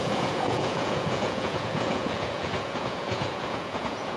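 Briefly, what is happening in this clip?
Limited express train (Fujisan) passing over a level crossing, its wheels clicking over the rail joints.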